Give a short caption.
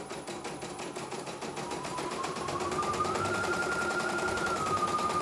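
CNY E900 portable computerized embroidery machine stitching, a rapid even clatter of needle strokes.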